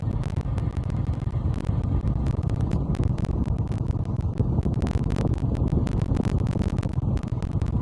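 Wind rushing over the microphone of a moving motorcycle, with many sharp crackles over a steady low rumble of engine and tyres on the road.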